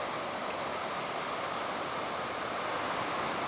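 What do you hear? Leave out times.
Atlantic surf breaking and washing up a sandy beach: a steady rush of water with gentle swells as each wave comes in.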